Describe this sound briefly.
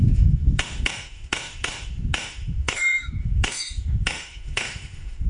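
A shot timer gives one short beep.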